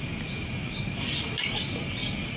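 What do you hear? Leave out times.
Crisp ragi roti being torn and handled by hand, giving a few short crackles and taps.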